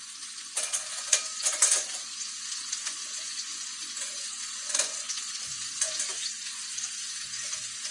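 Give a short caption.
Ground-beef meatballs sizzling in hot oil in a cast-iron skillet: a steady high hiss with scattered crackles and a few sharper pops.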